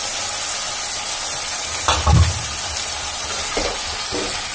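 Mixed vegetables sizzling faintly in a non-stick kadai, with one loud knock about two seconds in. Near the end a spatula starts stirring and scraping the vegetables around the pan.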